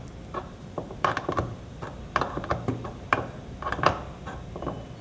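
A dozen or so small, irregular clicks and taps from hands removing a conductivity probe from a humidifier's plastic level-control canister: taking off its top wire and unscrewing it.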